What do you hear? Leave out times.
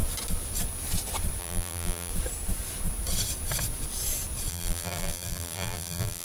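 Hazel bow drill in use: the bow is sawn back and forth, spinning the spindle in the fireboard with a rhythmic rubbing scrape on each stroke.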